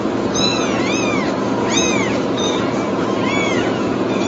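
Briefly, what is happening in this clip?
Ragdoll kittens mewing.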